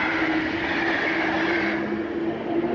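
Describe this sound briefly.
Intercity passenger train behind an EP07 electric locomotive passing at speed.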